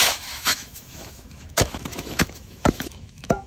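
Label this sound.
knife and shovel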